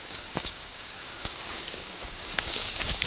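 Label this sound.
outdoor ambience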